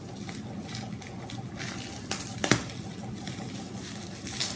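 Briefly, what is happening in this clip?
Bubble wrap crinkling and rustling as it is pulled off a rolled-up mat.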